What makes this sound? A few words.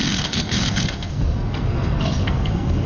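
impact wrench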